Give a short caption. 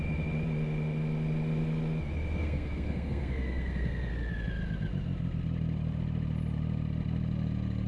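Triumph Street Triple 675R's three-cylinder engine through an Akrapovic exhaust, dropping to a steady idle while stopped.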